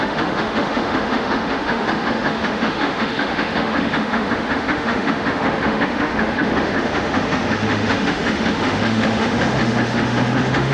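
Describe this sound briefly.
Steam locomotive working with a rapid, regular exhaust beat and hiss, growing steadily louder as it approaches.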